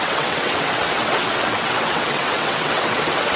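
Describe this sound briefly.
Water falling fast underground: a steady, continuous rush and splash.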